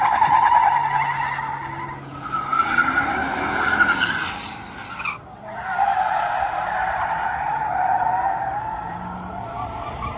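A car's tyres squealing in long, wavering screeches as it slides in circles on asphalt, with the engine revving underneath; the squeal dies away briefly about halfway through, then starts again.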